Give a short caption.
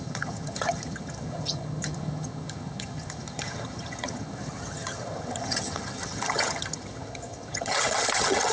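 Water splashing and sloshing at the shallow river edge as a hooked pink salmon (humpy) is played in close to shore.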